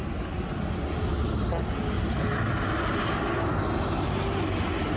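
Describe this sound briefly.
Diesel engines of a Caterpillar 313C tracked excavator and a small crawler bulldozer running under load as they dig and push soil.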